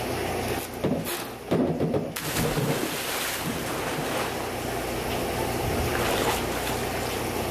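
A person plunging into a swimming pool about a second in, then water splashing and sloshing as he swims, over a steady rushing background noise.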